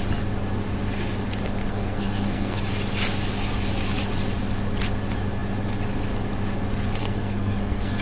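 Field crickets chirping: a regular high chirp about twice a second over a steady, higher-pitched insect trill.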